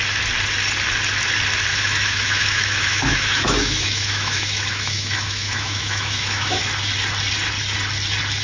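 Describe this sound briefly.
Butter, oil and tomato paste sizzling in a frying pan.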